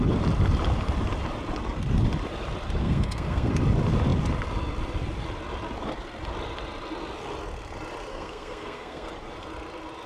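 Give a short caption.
Mountain bike riding a trail: tyre noise over the dirt and the bike's rattle, with wind on the camera microphone, swelling and easing with speed.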